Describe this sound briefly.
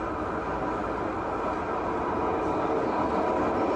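Toei Shinjuku Line subway train approaching and pulling into an underground platform. Its running noise.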